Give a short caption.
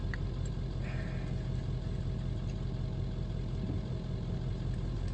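Vehicle engine idling steadily, heard from inside the cab.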